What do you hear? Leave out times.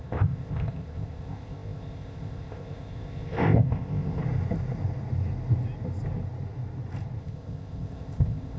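Wind buffeting an action camera's microphone aboard a surf boat being rowed through the surf, with rushing water and a few sudden louder moments.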